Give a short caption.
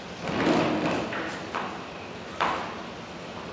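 Kitchen knife cutting a raw potato into batonnet sticks on a plastic chopping board.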